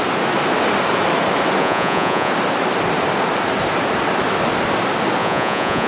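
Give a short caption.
Heavy storm surf breaking and churning against rocks: a steady, even wash of noise with no single wave standing out.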